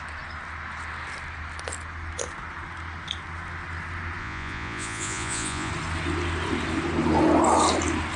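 Water pouring from a plastic watering can onto the soil and wood-chip mulch at the base of a shrub, beginning about five seconds in after a few short handling clicks. A louder rumbling swell comes near the end.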